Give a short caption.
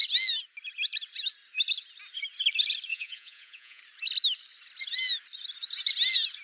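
A flock of lesser whistling ducks calling: many shrill, overlapping whistled notes in a continuous chatter.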